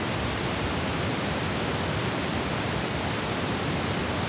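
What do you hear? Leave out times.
A steady, even hiss, with no other sound in it.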